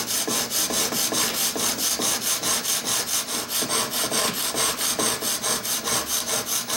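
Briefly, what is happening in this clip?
Steel chisel bevel scrubbed rapidly back and forth on a DMT diamond sharpening stone, held at a fixed angle in a General sharpening jig.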